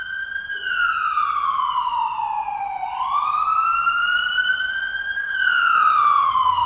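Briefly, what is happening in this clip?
Siren wailing in slow rising-and-falling sweeps, two full cycles.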